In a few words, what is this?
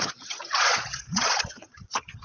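water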